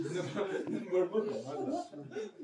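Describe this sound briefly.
People talking in a small room.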